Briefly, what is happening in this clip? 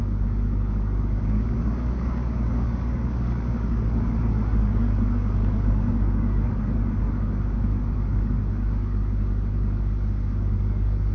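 Nissan Note e-POWER on the move on a winding road: a steady low rumble of the car's tyres and drivetrain, with a few faint steady hum tones underneath.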